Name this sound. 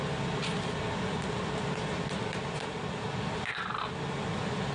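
squeeze bottle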